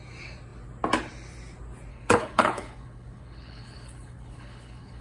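Three sharp knocks against a hard surface, one about half a second in and two in quick succession a second and a half later, over a steady low hum.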